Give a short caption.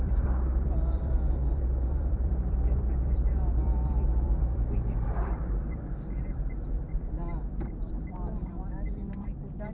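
Car engine and tyre noise heard from inside the cabin: a steady low drone while driving.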